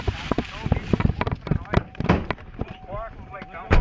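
Irregular knocks and clatter of a camera being handled as its holder gets into a pickup truck, ending in a loud thump near the end.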